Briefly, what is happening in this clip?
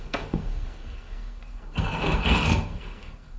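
Large tailor's shears cutting through cloth on a table.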